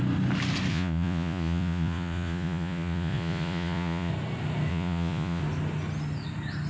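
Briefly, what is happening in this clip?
A motor vehicle engine running steadily nearby, its low hum slowly fading away.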